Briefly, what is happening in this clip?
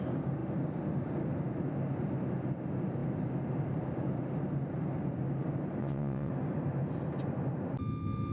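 Jet airliner engine and cabin noise at a window seat beside the engine: a loud, steady roar with a low hum.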